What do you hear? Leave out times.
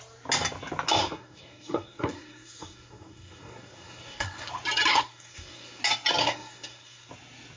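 Metal canning lids being lifted with a magnetic lid wand from a stainless pot of hot water and set on glass mason jars: a series of sharp metallic clicks and clinks, about a dozen at uneven intervals.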